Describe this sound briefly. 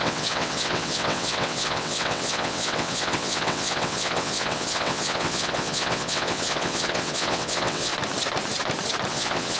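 Folder-gluer carton machine running at production speed: a loud, rapid, even clatter of repeated knocks from the machine as carton blanks are fed and folded.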